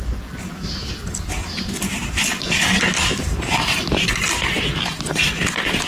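Marbles clicking against each other and a cardboard release gate as they are let out one at a time, one dropping onto and rolling along a modeling-clay track. A faint run of light clicks and taps that thickens about two seconds in.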